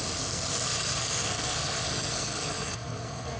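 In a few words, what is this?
frying food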